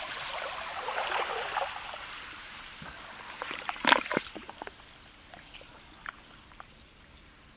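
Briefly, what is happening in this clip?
Sea ice of slush and pancake floes lapping against the shore: slushy, crackling washes that swell and die away.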